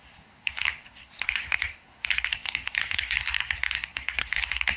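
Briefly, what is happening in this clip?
Fast typing on an OwLab Jelly Evolv mechanical keyboard with an FR4 plate, full foam, broken-in lubed Gateron Ink Black V2 linear switches and GMK keycaps.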